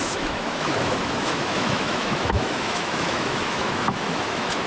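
Steady rush of whitewater river water, with two brief knocks about two and a half and four seconds in.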